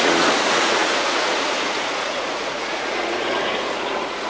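Steady rush of churning water from a motorboat's wake, easing off slightly.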